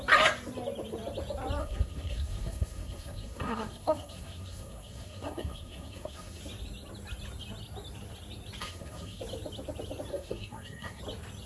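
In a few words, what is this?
chicken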